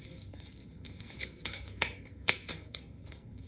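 A deck of tarot cards being picked up and shuffled by hand: faint, irregular soft clicks and snaps of the cards against each other.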